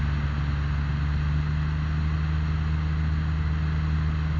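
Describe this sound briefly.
Cessna O-1 Bird Dog's Continental six-cylinder, 470-cubic-inch piston engine and propeller running steadily in cruise flight: a constant low drone.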